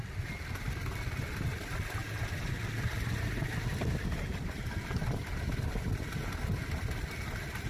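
Motor vehicle engine running steadily at low speed, heard from aboard the moving vehicle, with a low rumble throughout.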